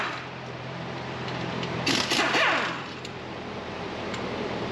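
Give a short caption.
Cordless impact wrench spinning out the bolts of a rear differential cover in three short bursts, each winding down in pitch as the trigger is let go, over a steady background hum of a shop fan or air conditioner.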